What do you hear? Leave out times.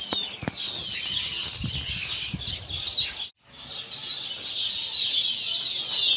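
Many small birds chirping together in a dense chorus of quick, downward-sliding chirps, with a few low thumps underneath.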